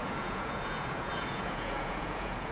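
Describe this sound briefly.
Steady background noise.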